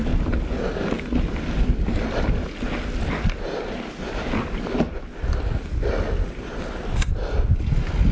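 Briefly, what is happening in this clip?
Mountain bike rolling along a narrow rocky dirt trail: tyres on gravel and stones.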